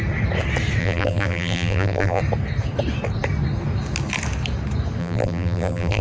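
Close-miked mouth sounds of a person biting and chewing raw vegetable and leaves: crisp, wet crunches and smacking clicks, a few of them sharper than the rest, over a steady low hum.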